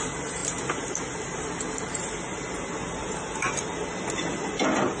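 Cumin seeds sizzling quietly in hot ghee in a pressure cooker, with a few light clicks, a sharp knock about three and a half seconds in and a clunk of the metal pan around five seconds. Near the end the sizzle flares up into a louder hissing fry.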